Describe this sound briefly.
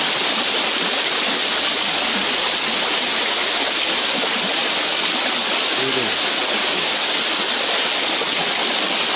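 Shallow, fast-flowing river rushing steadily, a loud, even sound of moving water.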